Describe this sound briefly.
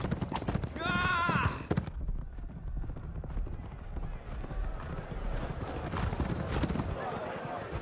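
Racehorses galloping, their hoofbeats drumming rapidly.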